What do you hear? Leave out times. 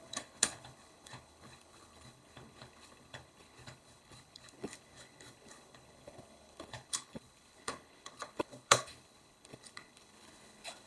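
Small 8 mm machine screws being picked from a plastic parts tray and driven by hand with a screwdriver: scattered light metallic clicks and taps.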